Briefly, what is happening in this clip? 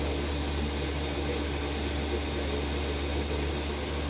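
Countertop blender running steadily, blending homemade walnut and hemp milk.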